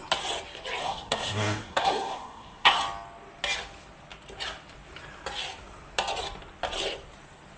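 Metal spoon scraping and clinking against a wok while stirring a thick lamb curry paste as it cooks, in irregular strokes about one or two a second, a few of them ringing briefly.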